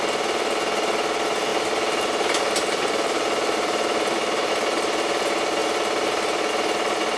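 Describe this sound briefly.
Super 8 film projector running: a steady mechanical whir with a constant hum of several even tones.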